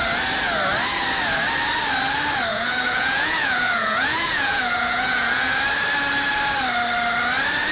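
FPV drone's electric motors and propellers whining loudly, the pitch swooping up and down constantly as the throttle changes, heard from the drone's own onboard camera.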